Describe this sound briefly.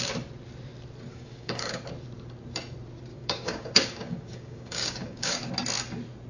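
Hand socket ratchet clicking in several short bursts while tightening bolts.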